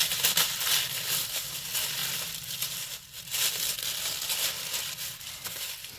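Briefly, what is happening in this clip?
A plastic gift bag and tissue paper crinkling and rustling as they are handled and pulled open by hand, in a run of crackly rustles with short pauses.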